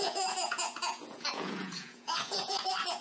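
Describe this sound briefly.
A baby laughing hard in repeated bursts of giggles and belly laughs, set off by a small dog darting around.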